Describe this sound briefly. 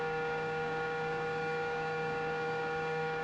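Quadcopter's brushless motors and propellers whining at a steady throttle, heard from on board the aircraft.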